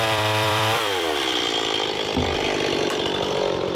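Two-stroke gas chainsaw idling steadily, then shut off about a second in, its engine note falling away to a stop.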